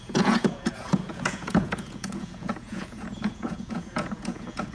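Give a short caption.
Phillips screwdriver turning a screw into the plastic base of an instrument housing.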